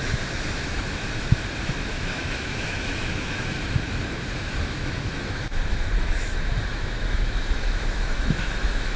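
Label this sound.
ocean waves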